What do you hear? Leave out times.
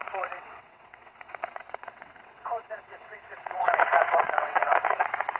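Audio from a vintage Hallicrafters tube shortwave receiver being tuned across the band. Steady static hiss, with faint, garbled voices and short whistling tones that slide in pitch, coming and going as the dial moves past signals.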